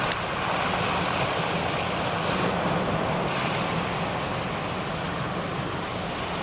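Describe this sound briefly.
Strong wind buffeting the microphone over breaking surf: a steady rushing roar of rough sea with low wind rumble.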